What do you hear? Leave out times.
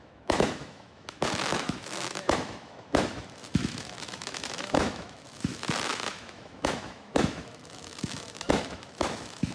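Aerial fireworks going off.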